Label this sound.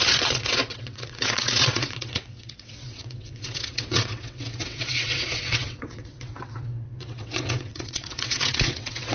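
plastic wrapper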